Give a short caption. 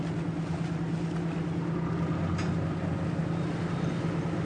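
A boat engine running at a steady drone, with the rush of water and wind noise over it.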